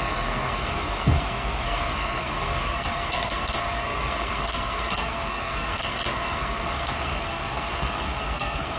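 MSI GS65 laptop's cooling fan running with a faint steady whir and thin whine tones. About a dozen light, sharp clicks come scattered through the middle, and there is a soft low thump about a second in.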